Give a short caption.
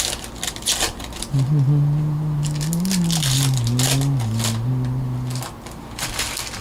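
Stacks of trading cards being handled and sorted by hand on a tabletop: a run of quick rustles, slides and taps of card edges.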